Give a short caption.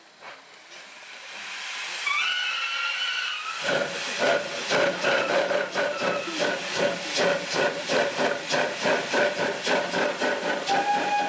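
PKP Tr5 steam locomotive pulling away from a standstill: a short whistle blast.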